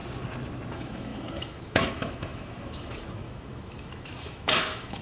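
Stunt scooter knocking on concrete: two sharp impacts over a steady rolling noise, one about two seconds in and a longer, louder clatter near the end.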